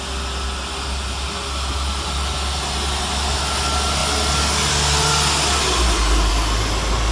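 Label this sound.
diesel train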